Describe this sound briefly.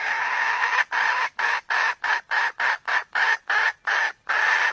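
Red junglefowl (wild chicken) calling: a short call.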